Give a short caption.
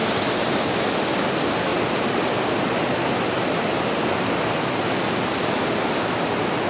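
Rushing water, a steady even rush with no break.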